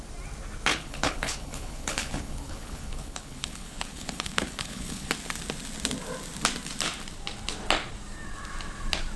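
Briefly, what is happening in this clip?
A rubber mallet tapping granite paving stones down into wet mortar.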